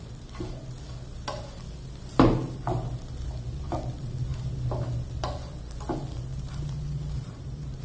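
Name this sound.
spatula stirring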